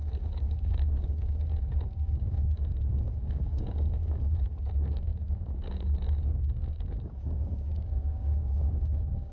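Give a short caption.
Riding noise of an e-bike rolling along a gravel track, picked up by a handlebar-mounted camera: a steady low rumble of tyres on loose stones and wind on the microphone.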